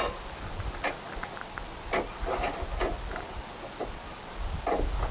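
Sharp click of a plastic rod clip snapping onto a metal lock rod in a tailgate latch linkage, followed by several fainter ticks and taps as the rods are handled.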